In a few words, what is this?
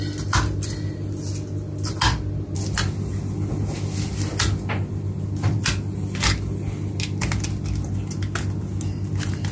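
slime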